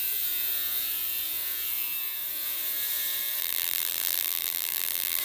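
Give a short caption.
Ultrasonic cleaner running with its tank of Mr. Clean solution, a steady hum with a bright hiss on top, as it cleans uncured resin off 3D prints.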